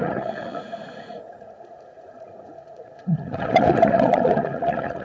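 A scuba diver breathing through a regulator underwater: two gurgling rushes of exhaled bubbles, one at the start and one from about three seconds in, each joined by a thin whistling tone of air through the regulator.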